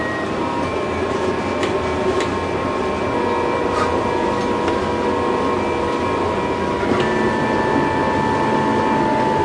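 MendelMax 3D printer running, its stepper motors whining in several steady tones over a constant whir as the print head moves into position. The whine changes pitch about six and a half seconds in, and there are a few faint clicks.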